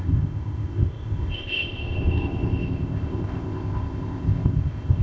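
Low, steady rumble of a train approaching in the distance. A brief high two-tone sound comes about a second in.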